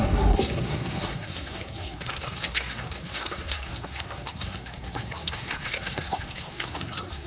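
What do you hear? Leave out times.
Water pouring and dripping off a shrimp net as it is hauled by hand out of the river into a boat.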